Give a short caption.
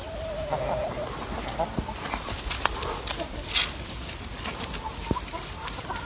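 Amrock chickens clucking faintly now and then, in short low calls. Scattered light clicks run through it.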